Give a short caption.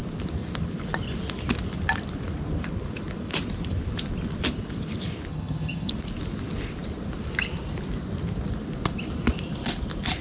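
Dry twigs snapped by hand for kindling.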